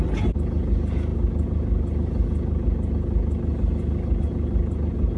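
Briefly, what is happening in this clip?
Off-road vehicle engine heard from inside the cab.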